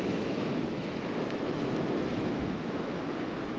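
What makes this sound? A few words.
wind and surf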